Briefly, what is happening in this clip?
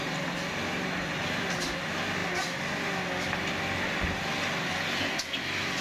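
Small trucks' engines running, with people's voices calling out over them.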